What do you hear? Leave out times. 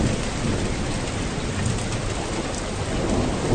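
Steady rain falling.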